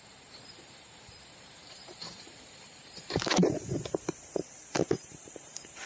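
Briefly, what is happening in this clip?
Scattered handling clicks and knocks.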